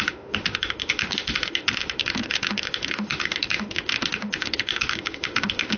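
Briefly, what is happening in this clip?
Fast typing on compact mechanical gaming keyboards for a sound test.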